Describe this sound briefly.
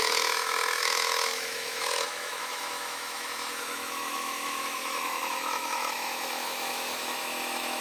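Corded iBELL electric jigsaw cutting through thin plywood, its blade running steadily at a moderate speed setting.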